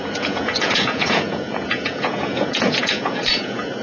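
Steel chain clinking and knocking in short, sharp clicks as it is hooked onto an engine tilter, with a couple of clinks about a second in and a quick cluster near three seconds.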